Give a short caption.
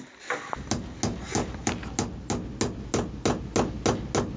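Hammer driving a nail into a mud-brick wall.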